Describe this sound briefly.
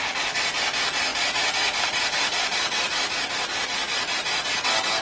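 Spirit box sweeping through radio stations.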